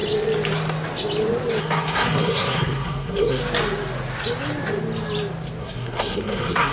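Racing pigeons cooing over and over, about one arched coo a second. Near the end a short clatter and wing flapping as a pigeon is taken in hand.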